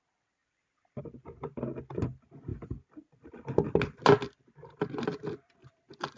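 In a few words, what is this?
handling noise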